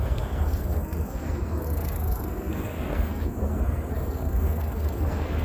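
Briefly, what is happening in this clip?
Wind rustling the leaves of tall silver grass (Miscanthus), a steady dry swishing with low wind rumble on the microphone.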